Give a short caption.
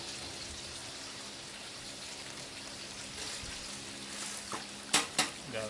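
Long steel ladle stirring a huge wok of curry gravy over a steady hiss of cooking, with a few sharp metal knocks of the ladle against the pan.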